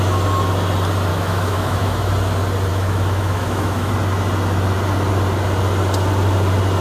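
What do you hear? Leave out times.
Diesel skid steer and excavator running.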